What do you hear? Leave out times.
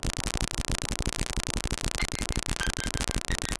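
Loud, steady hiss and crackle of static-like noise across the whole range, with no clear tune or voice in it.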